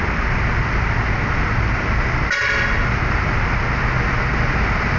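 A Hino diesel coach running steadily as it pulls forward, with one short horn toot about halfway through.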